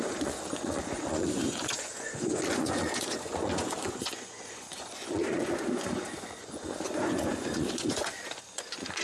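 Jora JK-270 compost tumbler's metal drum being turned by hand, its load of compost and powdered charcoal tumbling inside with a rumbling noise in repeated swells about every two seconds, with clicks and knocks from the drum.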